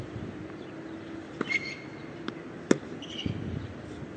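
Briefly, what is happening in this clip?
Tennis rally: sharp pops of the ball struck by racket strings and bouncing on the hard court, several spread over the stretch.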